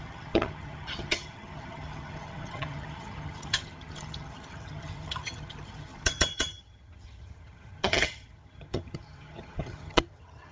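Metal ladle stirring chicken tinola broth in a stainless steel pot, knocking and clinking against the pot's side at irregular intervals. One strike about six seconds in rings briefly.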